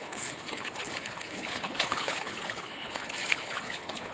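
River current flowing in a steady hiss, with scattered short splashes and ticks from a hooked trout at the surface near the bank; the sharpest come about two seconds in and again about three and a half seconds in.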